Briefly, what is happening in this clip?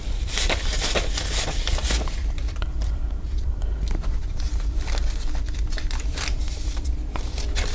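Paper banknotes rustling and flicking as a stack of dollar bills is counted through by hand, a quick run of short, crisp rustles over a low, steady hum.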